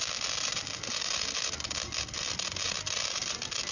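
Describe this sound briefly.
A handheld sparkler burning with a dense, continuous crackling fizz.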